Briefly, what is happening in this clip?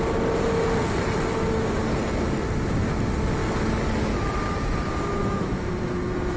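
Onboard sound of a radio-controlled airplane in flight: a steady rush of wind over the microphone with the propeller motor's whine, which steps down in pitch several times as the throttle changes.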